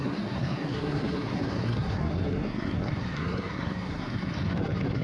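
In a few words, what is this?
vehicle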